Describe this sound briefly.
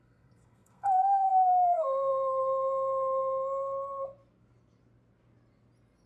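Miniature Australian Shepherd giving one long howl, set off by sirens.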